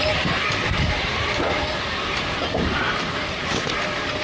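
A faint steady outdoor background broken by a few short knocks and rustles, the sound of a phone being carried and handled while walking.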